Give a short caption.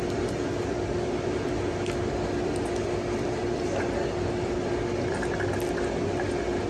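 Hot water poured in a steady stream from a stainless steel pitcher into a paper coffee filter in a brewer's basket, splashing as it rinses the paper.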